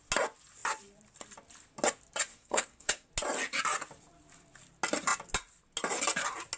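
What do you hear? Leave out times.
Metal spoon scraping and clinking against a steel pot while stirring raw chicken pieces into a wet spice marinade: many short clinks.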